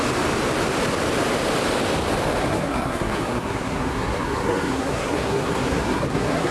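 Wind buffeting the microphone and sea water rushing past a jet ski under way: a loud, steady rush of noise.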